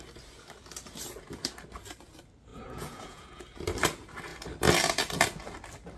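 A knife cutting through the tape and paper wrapping of a shipping package, with scraping and rustling of the packaging. The loudest bursts come about four and about five seconds in.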